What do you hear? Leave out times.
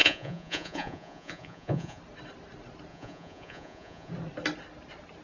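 Thin flat steel spanner clicking against a nut and the aluminium extrusion on a Creality CR-10 3D printer frame as a loose fitting is tightened.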